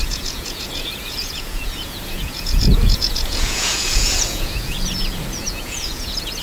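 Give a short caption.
Small songbirds singing and chirping, with several overlapping trills, against a light outdoor noise background. There are a few low thumps.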